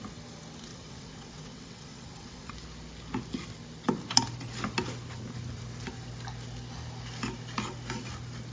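A plastic spatula scraping and knocking around a nonstick frying pan as eggs are scrambled, over faint sizzling. The scrapes are irregular, few at first and frequent from about two and a half seconds in, the loudest knock about four seconds in.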